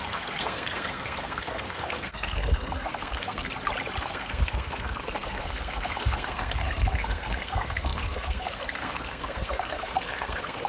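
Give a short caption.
Shallow stream water running steadily through a small stainless-steel gold sluice box and over the rocks around it, a continuous trickling wash.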